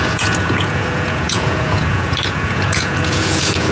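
A person chewing food with the mouth closed, faint, with a scattering of short sharp mouth clicks.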